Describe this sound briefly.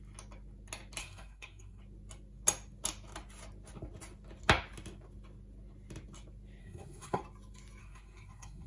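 Small stainless steel nuts, bolts and washers clicking and clinking against a plastic enclosure as they are handled and fitted. A scatter of sharp clicks.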